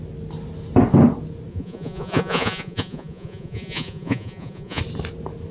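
Paper cards and packaging being handled: a dull bump about half a second in, then scattered short rustles and flicks of paper as the cards are taken out and unfolded.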